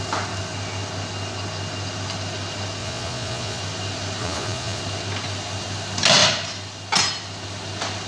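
Steady hiss with a low hum from a lit gas stove burner under a small pot of boiling spices. A sharp knock comes about six seconds in, and a softer one under a second later.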